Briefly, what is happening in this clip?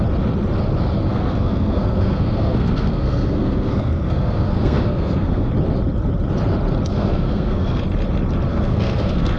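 Steady wind rush and rumble on the microphone of a moving bicycle, with tyre and road noise and a few light clicks or rattles scattered through it.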